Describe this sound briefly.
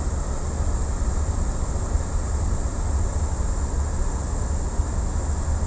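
Steady low rumble in the cockpit of a Boeing 777-200 as it is towed, with the APU running and supplying power.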